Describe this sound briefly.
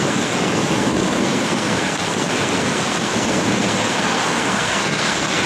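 Steady rain falling at the tail end of a thunderstorm, an even hiss with no thunderclaps.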